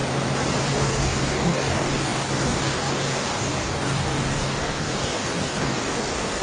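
Steady, even rushing noise of sea surf and wind, with a low steady hum underneath that fades out briefly about halfway through.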